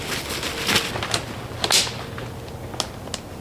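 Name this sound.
tent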